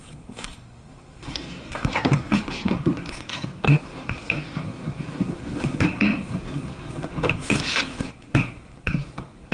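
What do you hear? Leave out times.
Wooden rolling pin rolling pie-crust dough on parchment over a wooden counter, with scattered knocks and taps.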